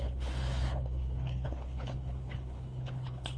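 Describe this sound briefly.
Close-miked chewing and biting of spicy rabokki: chewy rice cakes and ramen noodles, with many small wet mouth clicks and smacks, over a steady low hum.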